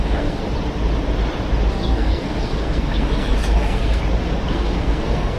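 Wind buffeting the microphone as a steady low rumble, with a run of short falling bird chirps about one and a half seconds in and a few sharp clicks near the end.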